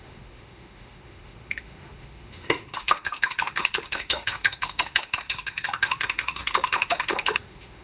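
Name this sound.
food preparation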